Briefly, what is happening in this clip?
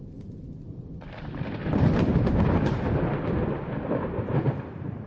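Thunder: a low rumble.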